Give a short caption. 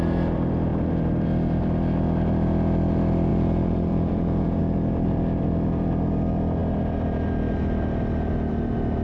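ATV engine running under way at a steady cruising pace.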